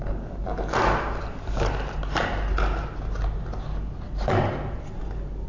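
Cardboard packaging being handled as a small card compartment is worked out of a box: a few sharp taps and scrapes of card, the loudest about half a second in and another near the end.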